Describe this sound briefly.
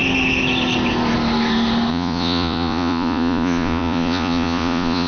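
Go-kart running at speed with a steady motor note that wavers slightly with throttle.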